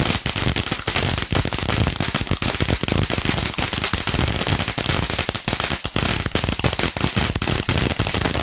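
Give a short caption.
Ganavel Fireworks 'Olympic Torch', a handheld firework torch, burning and spraying sparks with a steady, dense crackling hiss.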